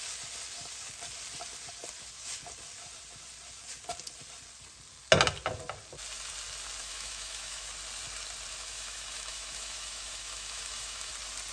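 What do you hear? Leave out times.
Sliced peppers and onions sizzling as they fry in a nonstick wok, with a spatula clicking against the pan now and then.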